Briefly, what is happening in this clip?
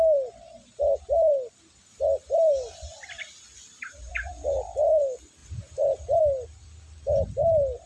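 Spotted dove cooing.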